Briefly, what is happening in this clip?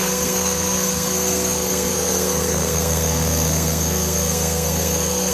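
Align T-REX 500 electric RC helicopter in fast forward flight, heard from on board: a steady motor and gear whine with rotor hum and wind noise.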